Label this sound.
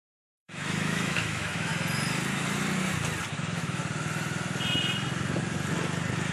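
vehicle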